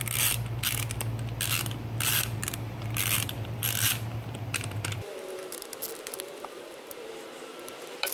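Screwdriver backing out the small screws that hold a Traxxas Velineon brushless motor to its aluminium motor plate: a run of short scraping, ratchety strokes, then a few sharp clicks near the end.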